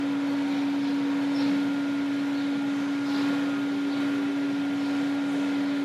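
A steady hum at one low pitch, unchanging throughout, over a faint even hiss.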